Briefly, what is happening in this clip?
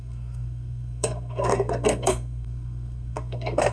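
Metal CPU-cooler mounting brackets clinking against each other and the threaded standoffs as they are fitted around a motherboard's CPU socket.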